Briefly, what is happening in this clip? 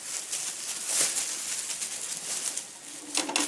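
Plastic bubble wrap crinkling and rustling as ferrets scramble over and through it, a close, busy crackle.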